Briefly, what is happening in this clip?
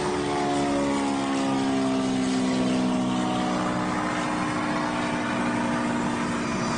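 A single-engine propeller plane drones low overhead, its engine note dropping in pitch as it passes.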